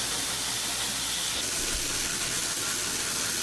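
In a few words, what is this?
cordless ratchet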